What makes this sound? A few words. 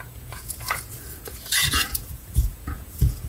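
wrench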